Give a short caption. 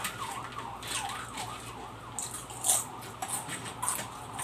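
Barbecue potato chips crunching as they are bitten and chewed, in sharp irregular crackles, with light rustling of chips in a plastic tray as they are picked up.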